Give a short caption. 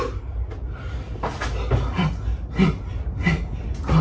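A man breathing hard from the exertion of burpees with push-ups.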